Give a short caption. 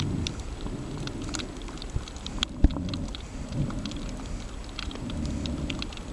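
Underwater sound on a coral reef, heard through a snorkeler's camera.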